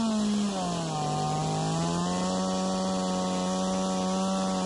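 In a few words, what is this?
chainsaw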